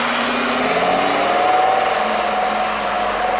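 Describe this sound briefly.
Lamborghini Gallardo Spyder's V10 engine driving past close by and pulling away.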